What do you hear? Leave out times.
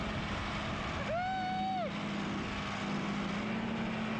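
Oliver tractor's diesel engine running steadily while driving through snow, heard close up from the driver's seat.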